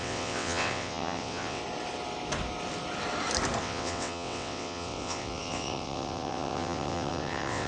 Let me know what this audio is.
Sound effects > Other mechanisms, engines, machines
garage door opening and closing exterior and interior 06262025
garage door opening and closing sounds, exterior and interior.
big, car, close, closing, door, doors, exterior, factory, foley, garage, house, household, huge, industrial, interior, machine, machinery, mech, mechanism, motor, open, opening, recordings, shut, slam, vehicle